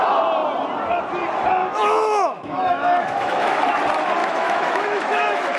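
Stadium football crowd shouting and yelling together, with a loud swell of shouts about one and a half seconds in that breaks off suddenly. Hand clapping near the end.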